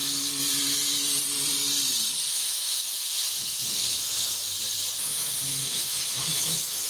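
Gas welding torch hissing steadily as its flame is played over a cast brass horse figure during brass welding.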